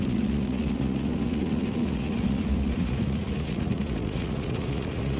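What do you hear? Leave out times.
Steady engine and road noise heard from inside the cab of a 2018 Ram diesel pickup towing a heavy fifth-wheel camper at highway speed.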